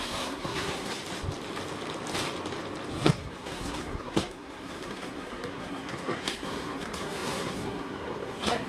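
Clear plastic packaging crinkling and rustling as a puffer jacket is handled and pulled out of it, with a few sharper crackles along the way.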